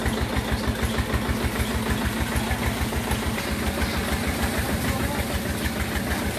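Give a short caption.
Single-cylinder stationary engine running steadily with a rapid, even thumping beat, driving a sugarcane crusher through flat belts and pulleys.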